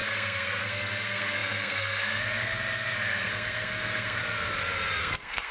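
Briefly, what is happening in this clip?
Quadcopter's four electric motors and propellers whining in flight, the pitch wavering slightly.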